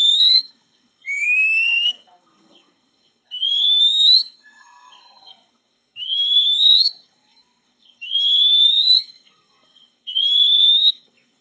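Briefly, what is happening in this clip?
Male oriental magpie-robin giving its typical calling whistle to a rival.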